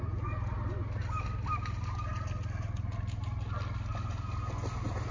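A steady low engine hum, as of a vehicle idling, with faint distant calls and two short chirps above it about a second in.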